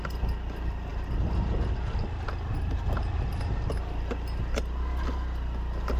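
Motor scooter engine running at low speed on a rough dirt track, a steady low rumble with frequent short knocks and rattles from the bumps.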